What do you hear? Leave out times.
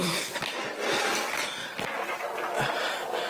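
Marble rolling and rattling through a plastic toy marble run: it circles a funnel bowl and runs down spiral trays, clicking and clattering against the plastic.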